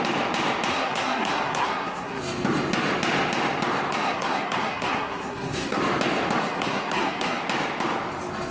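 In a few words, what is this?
power hammer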